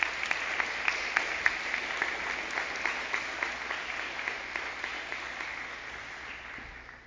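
A small seated group applauding, with individual claps audible, dying away about six and a half seconds in. A single short knock near the end.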